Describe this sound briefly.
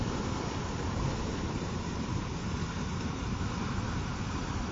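Small waves breaking and washing up a sandy shoreline.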